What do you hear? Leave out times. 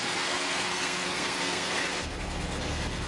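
Engine of a lettuce harvesting rig running steadily: a low hum over a broad rushing noise.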